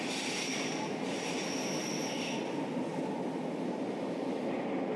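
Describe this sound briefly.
Onboard running sound of a JR Kyushu 305 series electric train with Toshiba permanent-magnet synchronous traction motors, heard from inside the motor car: a steady rumble of wheels on rail with thin whistling tones from the drive and wheels.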